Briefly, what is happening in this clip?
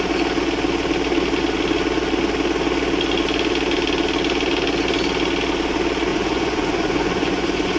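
A steady mechanical hum from a running motor.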